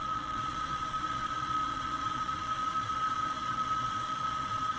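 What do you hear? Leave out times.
DMG CTX gamma 3000 TC turn-mill machining center running.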